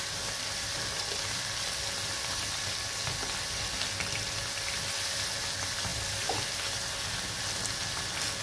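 Sesame-coated dough balls deep-frying in oil: a faint, steady sizzle, with a few light ticks as a fork turns the balls.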